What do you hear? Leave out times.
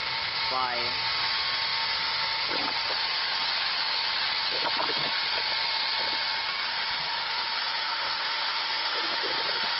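Two handheld electric hair dryers running steadily, a loud whir with a constant motor whine. They are blowing warm air on a dented plastic bumper cover to soften it before the dent is pushed out.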